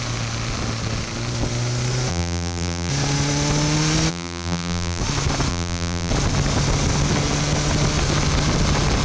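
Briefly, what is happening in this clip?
Sport motorcycle engine heard from on board.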